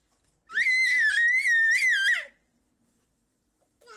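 A toddler's loud, high-pitched scream of about two seconds, starting just under a second in, with a wavering pitch.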